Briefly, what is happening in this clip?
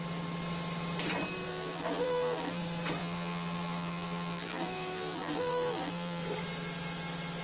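High-speed engraving spindle on a Grizzly G0705 mill running with a steady hum.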